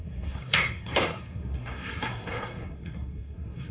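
A few faint, short knocks and clicks, the sharpest about a second in, over low room noise.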